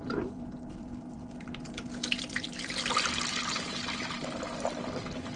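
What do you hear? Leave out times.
Yeast slurry running from a conical fermenter's drain tube into a plastic jug.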